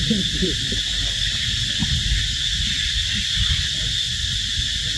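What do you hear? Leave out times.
Steady high-pitched drone of an insect chorus.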